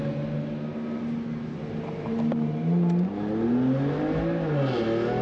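BMW M2's turbocharged straight-six heard from inside the cabin, accelerating, its revs climbing and dropping back at gear changes about three and five seconds in.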